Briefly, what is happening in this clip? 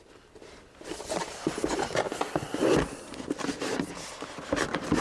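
A small cardboard product box being handled and opened by hand: irregular scraping, rubbing and light taps as the flap is worked open.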